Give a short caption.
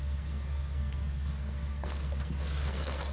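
Steady low hum of a car engine idling, heard from inside the car.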